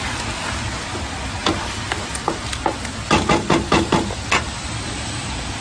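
A spoon tapping and scraping against a steel plate: a few scattered taps, then a quick run of about eight sharp taps near the middle, over a steady low background noise.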